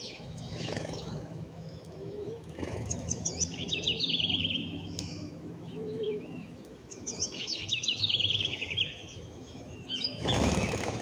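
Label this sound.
songbird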